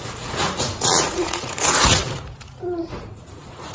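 Rustling and crinkling of a shopping bag and grocery packaging as items are taken out, in two short bursts about a second apart, with a brief murmured voice near the end.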